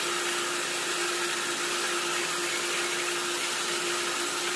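Cylinder-boring machine running steadily: a constant motor hum over an even hiss, with no change in pitch or level.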